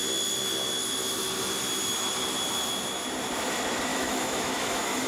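Twin turboprop engines of a Fokker C-31A Troopship running steadily: a rushing hiss with a high, level whine. About halfway through, the sound is heard from inside the cabin and a second, lower whine joins in.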